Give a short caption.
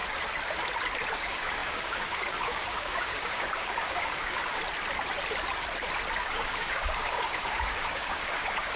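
Steady running water of a stream, with small splashes flickering through it.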